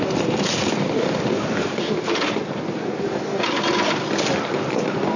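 Irregular clicks and knocks of hands-on food-stall work, with sharp knocks about half a second to a second apart and a short rustling patch about three and a half seconds in.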